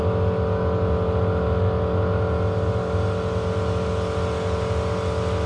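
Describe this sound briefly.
A machine running steadily at a constant speed: a steady mid-pitched hum over a low rumble.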